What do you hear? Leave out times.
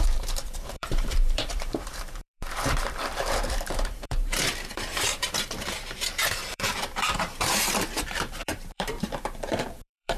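A 2021 Topps Chrome trading-card box being torn open by hand and its foil packs pulled out and handled: irregular tearing, crinkling and rustling of cardboard and foil wrappers, with a few light knocks.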